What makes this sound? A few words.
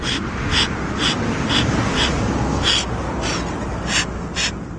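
smoker bellows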